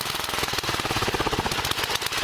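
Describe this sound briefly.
Wisconsin AENL single-cylinder air-cooled engine running loud with no muffler, its open exhaust firing a fast, hard popping beat while throwing flames.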